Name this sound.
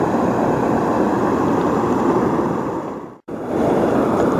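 river rapids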